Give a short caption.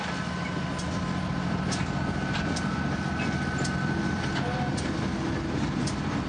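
Slow freight train of CSX and Kansas City Southern diesel locomotives rolling past. Steel wheels click over the rail joints, and a steady high whine runs under them.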